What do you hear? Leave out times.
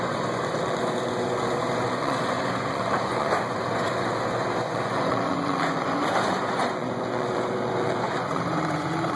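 Diesel engine of a small Northwest cable-operated backhoe running steadily, its pitch dipping and rising repeatedly as the machine works. A few faint knocks are heard.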